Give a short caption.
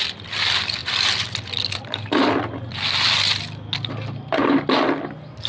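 Handfuls of crisp, sun-dried fryums (uncooked papad shapes) clattering and rattling as they are scooped up and dropped into a plastic tub.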